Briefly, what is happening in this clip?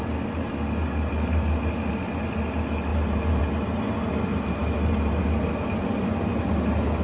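Electric shop machine running steadily: a deep, even hum with a steady whir above it and no cutting or grinding strokes.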